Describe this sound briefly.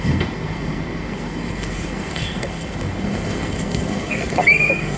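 17-day-old Shiba Inu puppies whimpering: short, high-pitched squeaks that fall in pitch. A few come singly early on.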